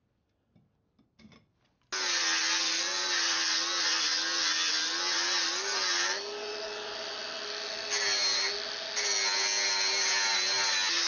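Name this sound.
angle grinder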